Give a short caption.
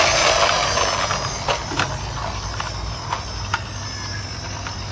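Plastic toy skip-loader truck rolling on a tiled floor.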